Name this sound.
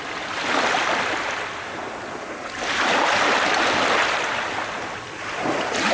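ocean waves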